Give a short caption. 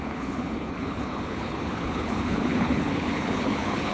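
Class 153 single-car diesel multiple unit approaching and passing.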